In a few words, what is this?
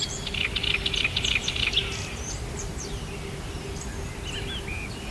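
birds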